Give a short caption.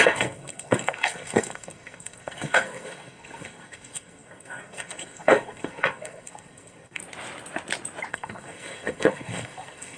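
Handling noises around a washing machine: a plastic laundry-liquid bottle and other items knocked and shuffled, with scattered clicks.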